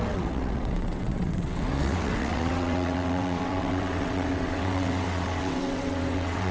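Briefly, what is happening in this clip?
Paramotor engine and propeller running in flight.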